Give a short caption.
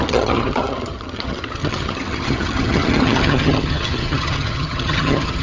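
Cross-country mountain bike ridden over a dirt singletrack covered in dry leaves: tyres crunching and rumbling on the dirt and leaf litter, with the bike rattling and knocking over bumps.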